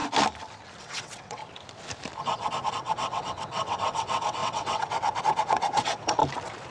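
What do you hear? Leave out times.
Hand saw cutting through thin sapling stems and sticks for firewood, in bouts of quick back-and-forth strokes with short pauses between cuts.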